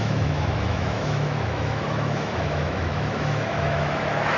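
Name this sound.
crowd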